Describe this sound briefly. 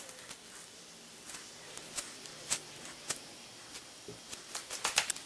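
Scattered soft taps and crackles from resin being worked into chopped strand fiberglass mat laid over a small mold.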